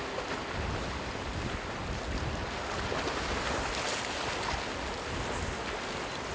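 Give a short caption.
Strong wind buffeting the microphone over choppy sea waves.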